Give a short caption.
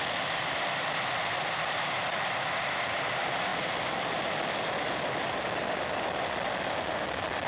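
Panavia Tornado's twin RB199 turbofans running at full power with afterburners lit during the take-off roll.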